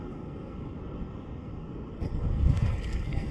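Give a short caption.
Wind buffeting the microphone as a steady low rumble.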